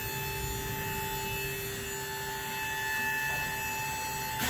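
A steady electric hum with several steady tones, cut through near the end by a short burst of noise.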